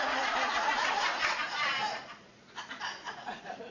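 Audience laughing, a dense burst that dies down a little over two seconds in, followed by a few scattered laughs and voices.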